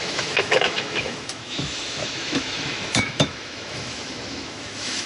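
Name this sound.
water pouring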